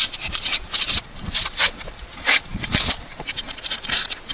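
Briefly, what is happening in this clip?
A chihuahua's and a tabby kitten's claws and paws scrabbling on a plastic folding stool and wooden decking as they play-fight.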